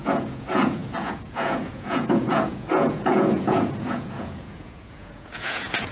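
Rubbing and scraping handling sounds, a quick series of uneven strokes about two or three a second that die away about three and a half seconds in, then one short sharper scrape near the end.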